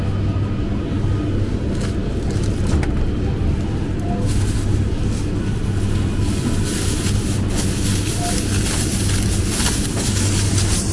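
Thin plastic produce bag crinkling and rustling as a bell pepper is bagged by hand, starting about four and a half seconds in and going on until near the end, over a steady low hum.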